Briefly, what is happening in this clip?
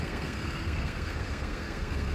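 City road traffic.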